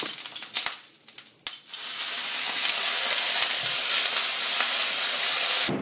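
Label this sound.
hiss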